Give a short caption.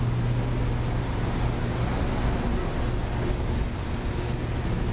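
Steady city street noise.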